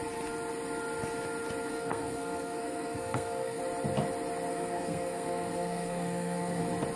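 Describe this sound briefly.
A steady machine hum made of several constant tones, with a handful of sharp clicks scattered through it.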